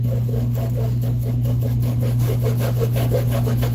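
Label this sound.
paintbrush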